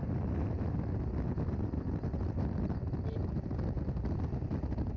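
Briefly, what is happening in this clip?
Honda CB1300's inline-four engine running steadily at highway speed, heard from a camera mounted on the bike, with wind buffeting the microphone.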